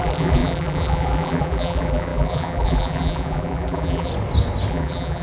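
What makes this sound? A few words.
bird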